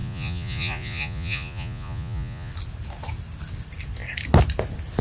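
German Shepherd puppy chewing raw chicken with bone taken from a hand: faint, wet chewing with small crunching clicks, and one sharper, louder crack about three-quarters of the way through.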